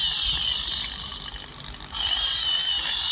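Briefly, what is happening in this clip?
InMoov robot's shoulder servo driving the right arm in three movements, a geared electric-motor whine whose pitch rises and falls as each movement speeds up and slows. The arm is being run through its range after the servo's potentiometer was adjusted.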